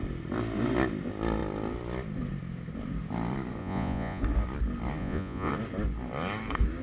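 KTM 200 XC-W single-cylinder two-stroke dirt bike engine revving up and down, the pitch rising and falling with the throttle, with sharp knocks and clatter from riding over rough, muddy ground.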